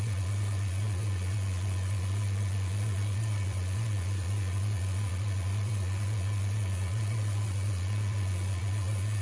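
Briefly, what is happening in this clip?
Beko ECOWMB81445LW washing machine's drain pump humming steadily as it pumps the wash water out: one constant low hum, unchanging in level.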